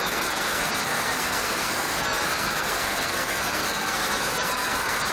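Large waterfall pouring over a rock face: a steady, even rush of falling water.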